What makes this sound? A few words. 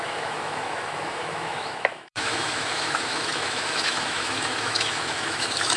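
running water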